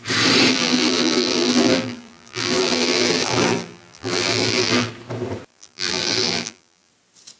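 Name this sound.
toy car motor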